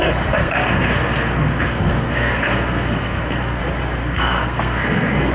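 A steady low rumble and noise haze, with scattered small knocks and faint murmuring voices.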